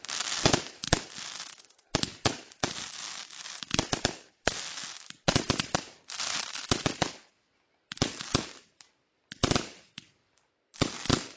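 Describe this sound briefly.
Aerial fireworks display: volleys of sharp bangs as shells launch and burst, each volley trailing off, with short breaks between volleys.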